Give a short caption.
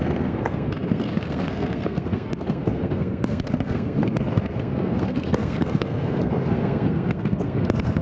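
Fireworks display going off in a continuous run of overlapping bangs and crackles, with no pause between them.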